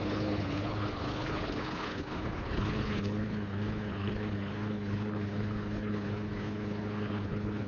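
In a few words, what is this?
lawn mower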